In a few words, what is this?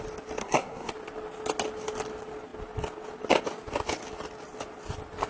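plastic package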